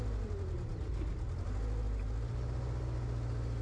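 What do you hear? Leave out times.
Kubota KX161 mini excavator's diesel engine running while the hydraulics are worked, its note repeatedly sagging and recovering under load; the engine is short of power.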